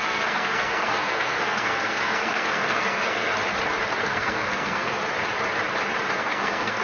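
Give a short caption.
Audience applauding after a piano performance.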